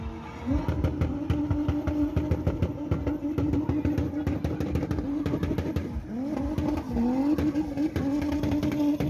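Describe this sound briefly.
Car engine held at high revs during a smoky burnout and drift, rear tyres spinning on the tarmac.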